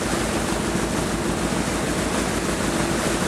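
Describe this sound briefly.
A boat's engine running steadily under way, a fast even low throb with a steady hum over it, mixed with the rush of water churned up in the wake and wind buffeting the microphone.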